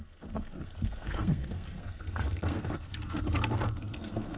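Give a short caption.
Underwater sound picked up by a camera on a band speargun.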